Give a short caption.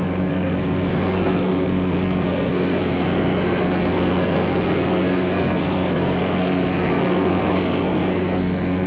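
A sports car's engine running at steady speed.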